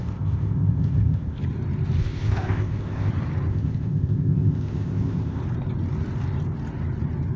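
Car engine and tyre noise heard inside the cabin while driving, a steady low rumble.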